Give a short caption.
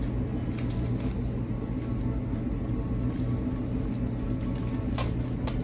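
Steady low machine hum in a small room, with light rustling and a few soft clicks as artificial silk flowers are handled and adjusted.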